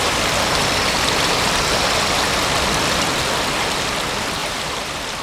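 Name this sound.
creek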